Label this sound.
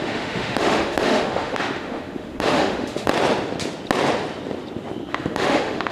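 firecracker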